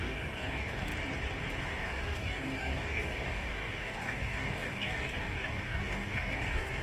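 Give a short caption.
Steady rain falling, an even hiss with scattered faint ticks of individual drops.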